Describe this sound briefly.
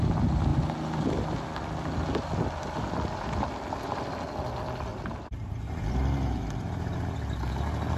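1954 Kaiser Darrin's Willys six-cylinder engine running as the roadster drives at low speed.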